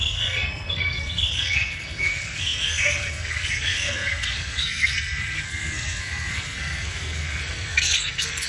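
Birds chirping outdoors, a quick series of short repeated notes at about two to three a second, then a sharper burst of chatter about seven and a half seconds in. A steady low rumble runs underneath.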